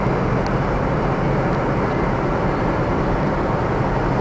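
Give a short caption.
Steady road and engine noise of a car driving at speed, heard inside the cabin.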